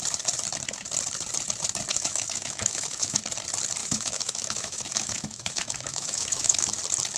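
Wire balloon whisk beating a creamed butter, sugar and egg mixture by hand in a stainless steel bowl: a fast, continuous clatter of the wires tapping and scraping the bowl as the batter is whipped until foamy.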